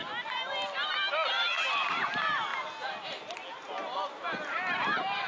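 Many high-pitched children's and adults' voices shouting and calling over one another on an outdoor field, with no clear words.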